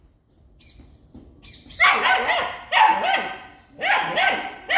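German shepherd puppy barking: a run of high-pitched puppy barks, coming in quick pairs about once a second, starting about two seconds in.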